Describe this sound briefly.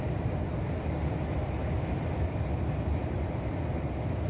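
Steady low drone of engine and tyre noise inside a coach at cruising speed on a motorway.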